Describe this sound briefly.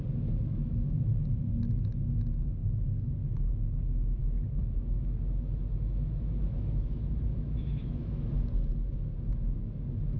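Steady low rumble of a car's engine and tyres on a wet road, heard from inside the cabin, with a few brief faint high ticks now and then.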